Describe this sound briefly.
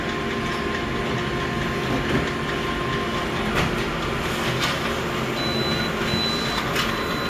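Colour office photocopier making a copy. A few clicks and knocks come first.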